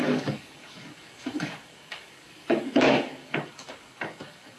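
Handling noise from a plastic drone charger and its cable being picked up and set against a wooden tabletop: a brief rustle, then a scatter of short clicks and knocks, the loudest a sharp clatter about three seconds in.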